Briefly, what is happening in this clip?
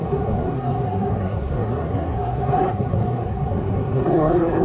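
Evening woodland ambience: insects chirping over and over, with birds calling.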